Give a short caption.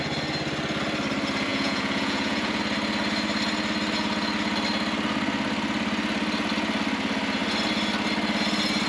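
Small gas engine of a Norwood LumberMate portable bandsaw mill running steadily.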